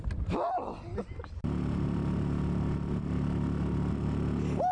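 Small gas outboard motor, a Mercury 2.5 hp four-stroke, running steadily under way. It cuts in about one and a half seconds in, after a short stretch of voice.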